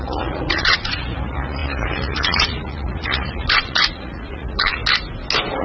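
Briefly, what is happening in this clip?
Camera shutters clicking repeatedly and irregularly, often two clicks in quick succession, over a faint murmur of voices.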